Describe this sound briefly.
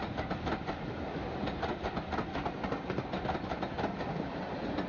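LNWR 0-8-0 7F 'Super Dee' steam locomotive No. 49395 passing with a train of coaches.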